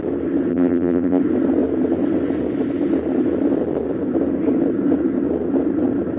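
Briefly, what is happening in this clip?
Steady rushing wind and road noise on a camera moving along a paved road, an even, unbroken drone.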